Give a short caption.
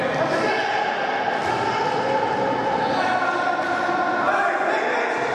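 Futsal ball kicks and bounces knocking on a hard indoor court, with players shouting in a reverberant sports hall.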